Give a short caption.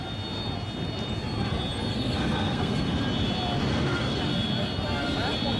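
Busy city street ambience: a steady low rumble of traffic and crowd noise.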